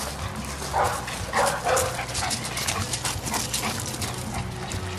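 A Bernese mountain dog makes three short vocal sounds in the first two seconds, then there is a run of crunching footsteps on gravel as dog and handler trot off.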